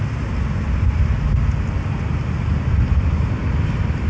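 Wind buffeting the phone's microphone: an uneven low rumble over a faint steady hiss, with one brief low thump about one and a half seconds in.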